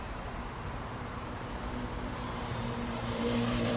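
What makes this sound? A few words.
traffic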